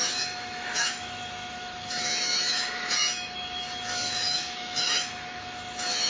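Table saw running with a steady whine while its blade cuts the corners off a wooden board, a short burst of cutting noise about once a second. Each burst is another corner being trimmed as the board is rounded down toward a circle.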